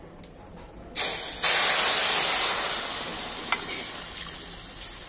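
Milk poured into a hot wok of semolina fried in ghee, hissing and sizzling as it hits the hot metal. It starts suddenly about half a second in, surges again a moment later, then slowly dies down.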